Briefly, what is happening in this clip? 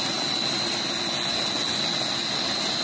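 Co-rotating twin-screw food extruder running steadily as it puffs sorghum and millet flour into pellets: a constant machine noise with a steady high-pitched whine over it.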